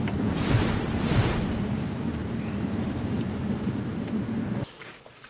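Vehicle engine and road noise, a loud steady rumble with brief rises in pitch, stopping abruptly about four and a half seconds in.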